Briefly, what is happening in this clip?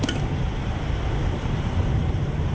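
Steady low rumble of idling diesel truck engines at a fuel island.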